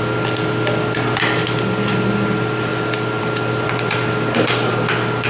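Scattered light clicks and ticks of a small allen key working 6-32 screws tight in a robot wheel's hub adaptor: a couple about half a second in, then a cluster of quick clicks over the last few seconds, over a faint steady hum.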